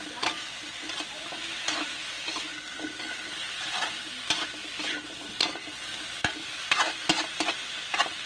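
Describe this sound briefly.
Squash and long beans sizzling in a metal wok while a metal spatula stirs them, scraping and clinking against the pan in irregular sharp knocks over a steady hiss of frying.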